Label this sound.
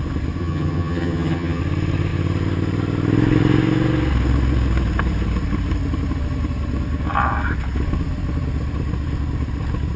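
motorcycle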